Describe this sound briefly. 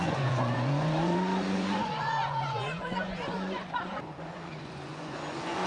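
Rally car engines revving hard as cars pass one after another, the revs climbing and dropping sharply through gear changes and lifts, with heavy tyre and gravel noise.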